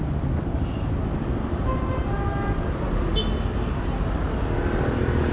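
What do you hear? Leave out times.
Road traffic on a city street: a steady rumble of passing vehicles.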